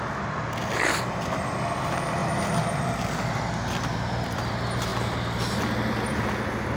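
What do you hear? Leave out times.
Road traffic with a heavy truck's engine running close by.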